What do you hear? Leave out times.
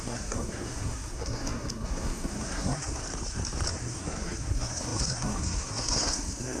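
Mountain bike riding over a rough dirt and rock trail: wind buffeting the microphone, tyres rumbling over the ground, and the bike rattling and knocking over bumps.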